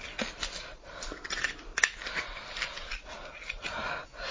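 Thin metal utensil scraping and prying marrow out of a cut beef bone: a close, irregular run of small scrapes and clicks.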